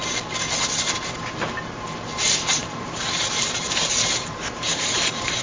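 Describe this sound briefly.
Stick (arc) welding.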